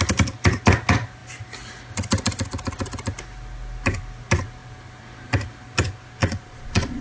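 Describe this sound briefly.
Keys of an Apple Wireless Keyboard clicking as a password is typed.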